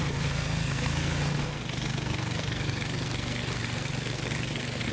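Engine of a motorized wooden river boat running steadily, a little quieter from about two seconds in, with water rushing past the hull.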